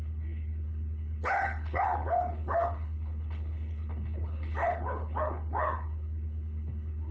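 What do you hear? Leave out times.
A dog barking in three runs of three or four quick barks each.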